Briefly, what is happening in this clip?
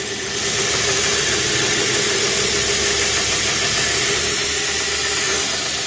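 Homemade 2x72 belt grinder running with a rusty steel hammer head pressed against the abrasive belt: a steady, loud grinding hiss with a squealing edge.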